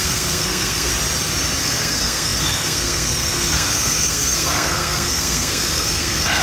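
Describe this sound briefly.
Angle grinder grinding down welds on steel plate: a steady high whine over a rough grinding hiss, the whine's pitch wavering slightly. Two short sharp clanks sound late on.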